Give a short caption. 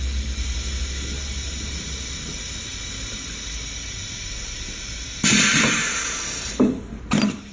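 Pneumatic piston filling machine discharging paste through a narrow nozzle while being purged of air.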